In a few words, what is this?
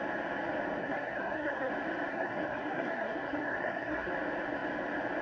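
diesel heater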